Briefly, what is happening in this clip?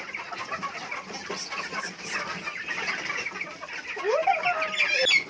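A flock of young native-breed chickens clucking and calling.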